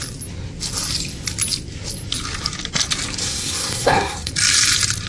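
Spent shell casings and gravel clinking and rattling as a hand rakes through them and scoops grit into a pistol, in scattered small clicks with a louder scraping rush near the end.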